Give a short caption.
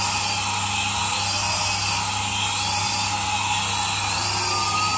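Toy RC coaxial helicopter's small electric rotor motors whining steadily in flight.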